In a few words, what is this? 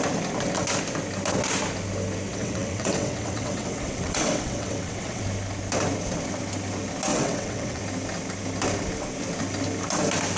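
nut cutting machine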